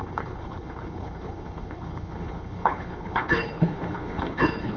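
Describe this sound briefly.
Model steam locomotive running past on model railway track: rolling mechanical running noise.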